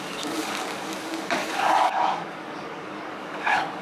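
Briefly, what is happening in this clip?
Wooden spatula stirring and turning cooked rice through a hot non-stick pan with a light sizzle underneath.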